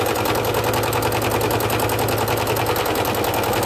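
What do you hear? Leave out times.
Domestic sewing machine stitching free-motion quilting with a darning foot and the feed dogs lowered, its needle clattering in a fast, even rhythm.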